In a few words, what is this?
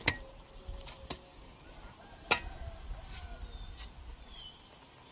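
knocks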